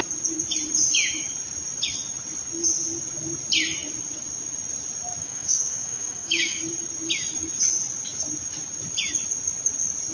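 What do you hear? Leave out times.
Outboard motor of a passing small boat running, shifting in pitch and growing louder as it comes near.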